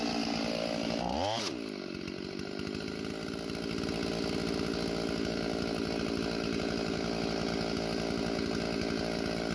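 Stihl 044 two-stroke chainsaw running at high throttle while bucking a large log. About a second in it briefly revs higher and louder and drops back, then runs steadily under load in the cut.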